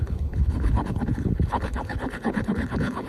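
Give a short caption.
Leatherman Surge multitool's coarse-toothed saw blade cutting through a small wet stick, in steady back-and-forth strokes.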